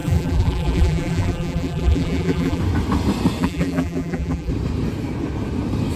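Double-stack intermodal freight train rolling past: a steady low rumble from the container-laden well cars, with wheels clacking over the rails, a cluster of clanks near the middle.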